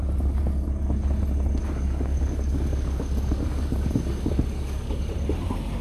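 Footsteps crunching in fresh snow, heard as scattered short crunches over a steady low rumble.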